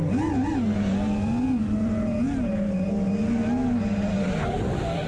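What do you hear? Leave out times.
Racing quadcopter's brushless motors (Emax RS2205 2300 kv) and props whining, the pitch swooping up and down with throttle changes.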